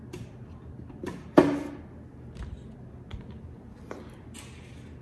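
Handling noise as painting gear is moved: one sharp knock with a short ring about a second in, then a few light clicks and a brief rustle.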